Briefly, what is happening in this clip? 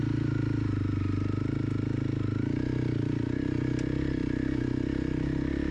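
Dual-sport motorcycle engine running under load off-road, its revs rising and falling with the throttle, with occasional knocks from the bike over rough ground.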